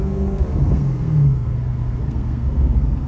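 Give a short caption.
Maserati GranTurismo's V8 engine and exhaust pulling through the revs.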